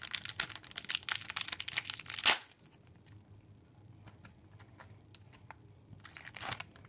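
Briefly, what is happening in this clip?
A foil Upper Deck hockey-card pack being torn open by hand.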